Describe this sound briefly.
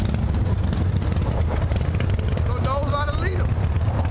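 A steady low mechanical rumble.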